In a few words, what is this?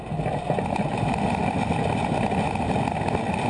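robot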